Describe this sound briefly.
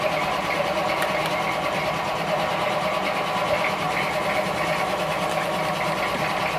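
Steady mechanical hum of a running motor, holding an even pitch.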